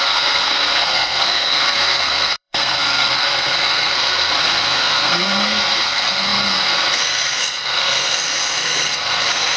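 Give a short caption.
Homemade belt-driven wood lathe running while a turning chisel cuts a spinning wooden spindle: a steady scraping hiss of the cut over the even hum of the machine.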